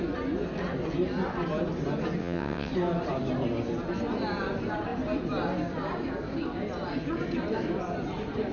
Charlottenburg, Berlin, Deutschland - wartenummer eins